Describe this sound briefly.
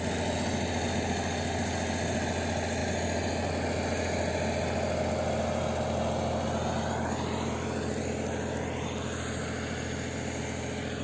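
Front-loader tractor's engine running steadily.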